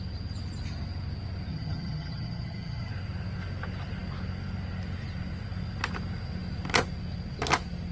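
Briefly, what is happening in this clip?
A motor running steadily with a low, even hum, and a thin high whine throughout.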